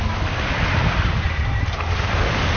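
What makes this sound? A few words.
waves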